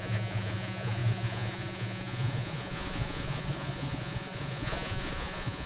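Jon boat's outboard motor running under way, a steady engine drone whose pitch steps up a little about two seconds in.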